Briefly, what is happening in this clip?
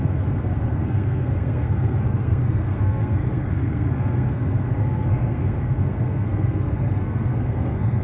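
Steady drone of a jet airliner's engines and rushing air heard inside the passenger cabin: a deep, even hum with a few faint steady whining tones above it, unchanging throughout.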